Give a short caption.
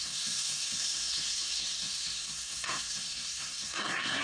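Butter sizzling as it melts in a frying pan, a steady hiss, with metal tongs tapping and scraping against the pan.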